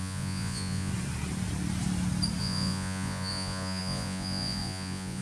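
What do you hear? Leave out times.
A steady low engine hum, like a motor idling, runs underneath.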